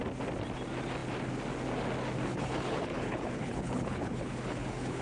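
Motorboat engine running at a steady hum, with wind buffeting the microphone.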